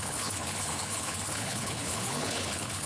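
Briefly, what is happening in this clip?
Supercharged drag car engine idling loud and steady as the car creeps forward, with a couple of brief, slight rises in pitch.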